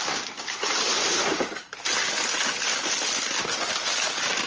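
White paper wrapping around a candle crinkling and rustling as it is handled, with a short lull a little under two seconds in.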